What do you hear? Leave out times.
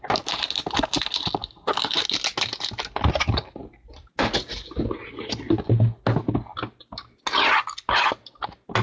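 Hands opening sealed trading-card boxes: wrapping tearing and crinkling, cardboard boxes knocked and set down on a table, in an irregular run of rustles, tears and thunks.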